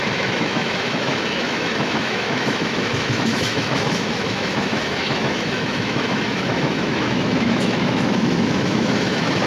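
The LHB coaches of an express train passing at full speed, a loud, steady rush of wheels running on the rails that swells a little about eight seconds in.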